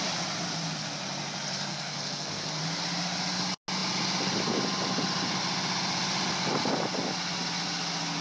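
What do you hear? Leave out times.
Diesel engine of a heavy-haul truck running as it pulls a heavily loaded trailer slowly.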